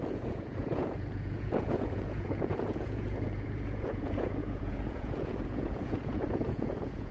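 Blizzard wind buffeting the microphone in irregular gusts.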